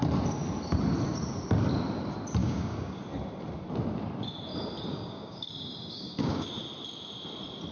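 Basketball game play on a hardwood court: a ball bouncing in scattered knocks, with many short high-pitched sneaker squeaks as players run and stop, thickest in the second half.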